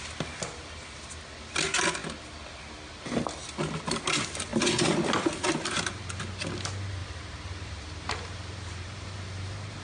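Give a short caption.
Handling noise at the lawnmower.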